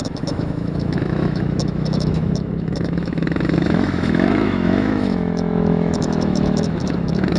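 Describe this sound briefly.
Off-road motorcycle engine running over a gravel track, heard from the rider's helmet.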